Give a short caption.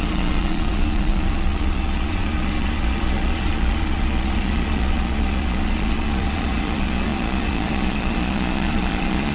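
Diesel engines of farm machinery running steadily under load during corn chopping, heard from inside a cab as a loud, even drone with a steady low hum.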